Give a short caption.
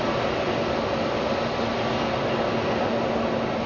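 Airbus A321 turbofan engines running steadily after start-up: a constant whine over a broad rushing noise.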